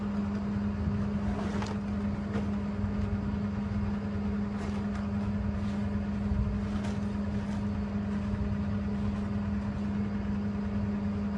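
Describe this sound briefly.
Skip loader lorry's diesel engine running with a steady hum while its hydraulic arms lift a skip on chains, with a few sharp knocks now and then.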